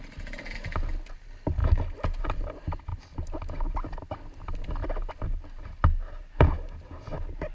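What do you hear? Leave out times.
Dirt bike engine running at low revs over a rough trail, with scattered sharp knocks and rattles from the bike's chassis and from brush and logs striking it, heard from a helmet-mounted camera.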